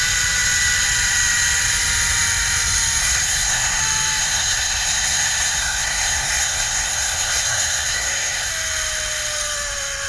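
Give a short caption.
Zipline trolley's pulley wheels whirring along the steel cable.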